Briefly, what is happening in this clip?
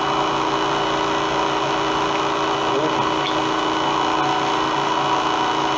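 Professional cotton candy machine running, its motor spinning the heated head: a steady whirring hum of several held tones that does not change.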